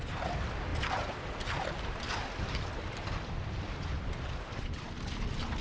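Shallow seawater washing over a shell-strewn tidal flat, with a few gritty scrapes of hand hoes digging through the shelly sand for Manila clams.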